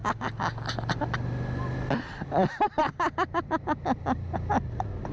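Motorcycle engine running steadily at road speed, heard from the rider's seat, with a man talking over it.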